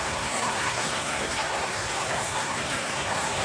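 Shallow creek flowing over gravel: a steady, even rush of running water.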